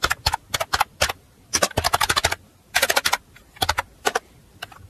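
Rapid clicking in short bursts of several clicks each, with brief pauses between, in the manner of typing on keys.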